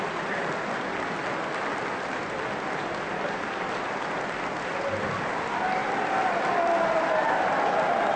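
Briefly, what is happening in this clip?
Large audience applauding steadily, with scattered cheering voices over the clapping.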